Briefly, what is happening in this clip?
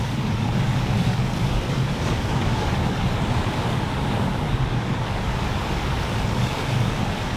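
Breaking surf and wind on the microphone as outboard-powered boats run through rough waves.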